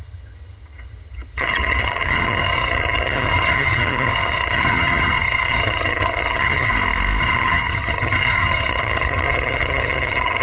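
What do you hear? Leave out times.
Two-stroke 300cc enduro dirt bike engine running under way, its revs rising and falling.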